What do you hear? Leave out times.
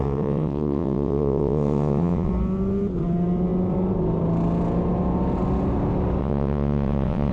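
Shelby GT350's cat-deleted 5.2-litre flat-plane-crank V8, running on E85, accelerating hard at full throttle.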